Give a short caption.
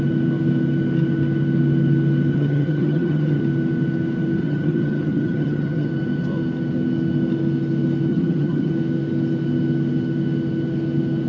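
Boeing 737-700's jet engines at taxi idle, heard inside the passenger cabin: a steady hum with several constant tones over a rushing noise.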